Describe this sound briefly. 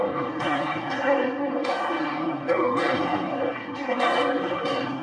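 Several church bells ringing together in a full peal from the bell tower.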